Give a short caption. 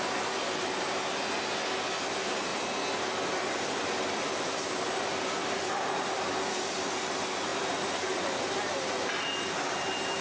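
CNC band saw running steadily while it cuts wooden chair-leg blanks fed on its automatic carriage.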